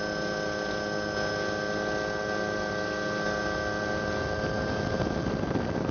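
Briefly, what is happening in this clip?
Helicopter running.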